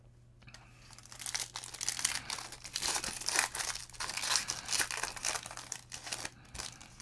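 Foil wrapper of a football trading-card pack being torn open and crinkled by hand: a dense, crackling rustle for about five seconds, dying away near the end.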